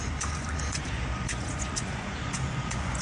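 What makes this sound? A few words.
footsteps in water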